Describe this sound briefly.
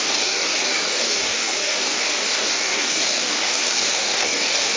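Muddy river water rushing steadily through and over a slatted fence built across the current, a constant spill of white water.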